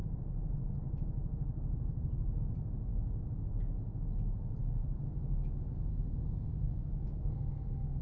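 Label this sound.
water drip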